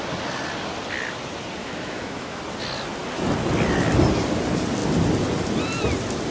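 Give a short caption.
Ocean surf breaking on a beach.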